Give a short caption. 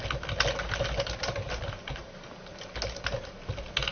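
Typing on a computer keyboard: irregular runs of quick keystrokes.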